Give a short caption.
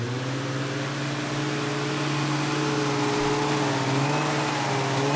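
Four-wheel-drive's engine pulling under load on an off-road track, its pitch climbing slowly.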